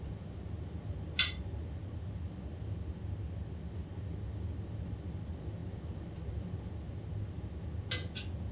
cast iron stove cooling down - cooling down
The sound of the fantastic Morso Stove cooling down
Region Nordjylland, Danmark, 29 February 2020